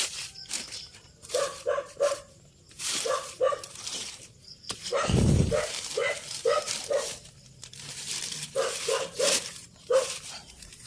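A dog barking repeatedly in short runs of quick barks, over the crinkle of plastic sheeting being handled. Two dull thumps, one at the start and a louder one about five and a half seconds in.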